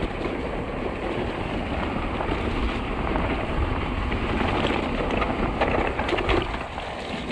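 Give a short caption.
Mountain bike riding down a trail: tyres rolling over rough ground, the bike rattling and clicking over bumps, and wind rushing over the microphone.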